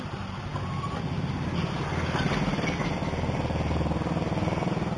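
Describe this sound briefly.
Motorcycle engine running steadily at low speed under way, heard close up from the rider's seat.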